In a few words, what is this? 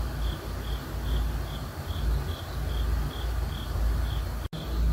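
chirping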